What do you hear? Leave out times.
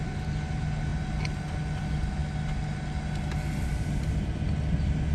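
Steady low hum of an idling vehicle heard from inside the cab, with a faint, even whine over it.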